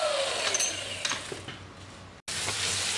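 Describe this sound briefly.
Electric power tools working into a pool's concrete wall along a crack.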